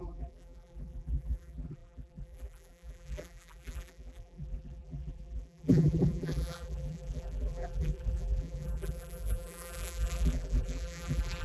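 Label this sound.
wind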